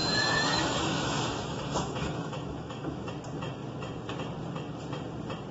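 Ceiling fan running: a steady rush of air with faint regular ticking, and a couple of light knocks.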